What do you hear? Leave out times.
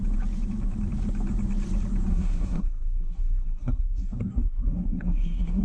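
Steady low rumble of wind and rolling vibration on a bike-mounted GoPro's microphone as the bicycle rides off across pavement, with scattered small knocks and rattles from the mount and bike.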